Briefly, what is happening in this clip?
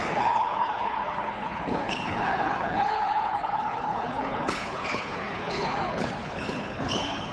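Doubles badminton rally in a large hall: sharp racket strikes on the shuttlecock at irregular intervals, with shoes squeaking on the court surface and the sounds echoing.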